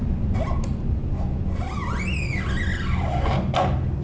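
A new steel guitar string being drawn through the hole in a Fender Jaguar's tailpiece and pulled up along the guitar, scraping against the metal with a pitch that rises and falls for about a second midway, then a short click near the end.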